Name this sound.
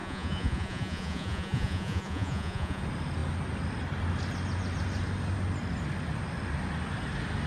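traffic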